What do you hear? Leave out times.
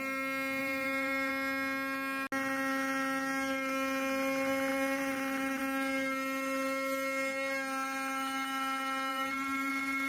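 1.5 kW water-cooled spindle on a CNC router driving a carbide end mill through aluminium plate.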